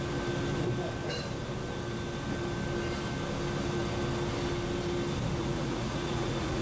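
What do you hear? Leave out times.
Electric valve actuator's motor and gearbox running steadily with a constant hum, driving the choke valve's disc toward full open on a 20 mA signal.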